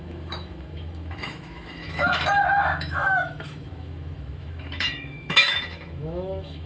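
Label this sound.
rooster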